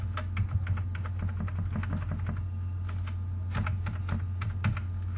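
Computer keyboard keys clicking in quick, irregular strokes as copied text is pasted over and over into a text box, over a steady low electrical hum.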